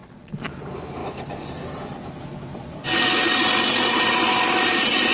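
A band saw cutting through plywood: a steady, loud whirring noise with a held whine that starts suddenly about two and a half seconds in and eases near the end. Before it there is only faint handling noise and a small click.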